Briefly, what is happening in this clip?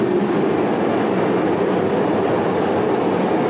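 Budapest Metro Line 1 yellow train running through a station: a steady wheel-on-rail running noise with a few clicks over the rail joints.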